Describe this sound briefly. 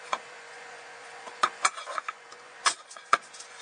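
Pneumatic nailer tacking glued wooden trim strips onto a plywood pallet deck: clusters of sharp shots and knocks, mixed with the rubbing and clatter of wood strips being handled and pressed into place.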